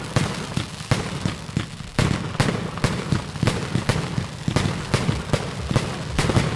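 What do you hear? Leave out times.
Triplex TXB401 Blizzard fireworks battery firing.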